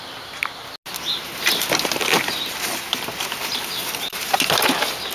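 Plastic door trim panel of a 2000 Mazda MPV being handled and worked loose from the door: a busy run of sharp plastic clicks, knocks and scraping, starting after a brief dropout about a second in and loudest around two and five seconds in.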